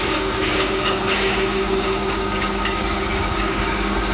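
Thyristor-controlled DC motor running steadily at about 1000 rpm in reverse under a mechanical brake load that is being increased, giving a steady hum and whine. A brief scrape about a second in.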